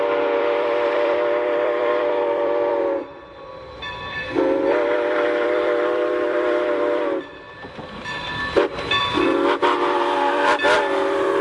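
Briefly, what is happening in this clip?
Baldwin 2-8-0 steam locomotive No. 40's chime whistle blowing three long blasts with short gaps, sounded for a road grade crossing.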